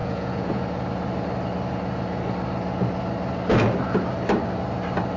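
A motor or small engine running steadily with an even low pulse, with a few short knocks and clicks of tools being handled over it; the loudest knock comes about three and a half seconds in.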